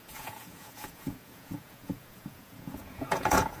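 Soft rustling and light taps of paper and card being handled on a craft table. About three and a half seconds in there is a single sharp knock, then a word of speech.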